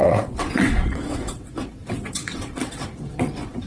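Close-miked chewing with small wet mouth clicks, from eating chicken salad in crisp cucumber boats. A short loud burst right at the start stands out above the rest.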